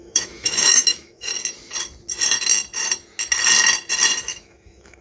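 Pieces of rough opal clattering and clinking against each other as a hand stirs through the pile, in about five bursts of rattling over four seconds.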